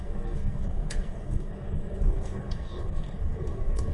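Low, steady rumble of a bus's engine and tyres heard from inside the moving bus, with a couple of sharp clicks or rattles from the cabin, one about a second in and one near the end.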